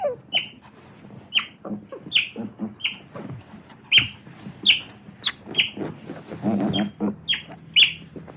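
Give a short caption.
Sea otters squeaking.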